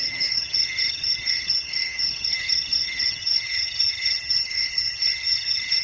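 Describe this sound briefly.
Night chorus of insects and frogs.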